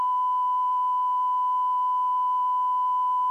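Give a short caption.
Steady test tone, the line-up tone recorded with color bars at the head of a videotape.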